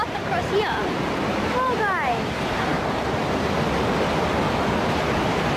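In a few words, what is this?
river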